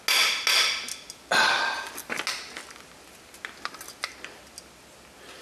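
Seized spark plug in a Ford 5.4 Triton cylinder head creaking as it is worked back and forth with a long beam torque wrench and socket: a few sharp creaks in the first two and a half seconds, then faint clicks. The plug is stuck in the head and feels as if it is getting tighter.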